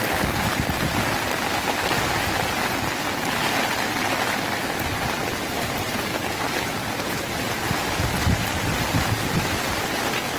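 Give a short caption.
Heavy typhoon rain and strong storm wind, a dense steady rushing with irregular gusts.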